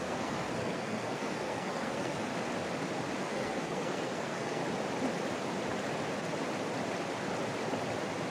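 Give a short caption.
Shallow, rocky river rushing over stones: a steady water noise.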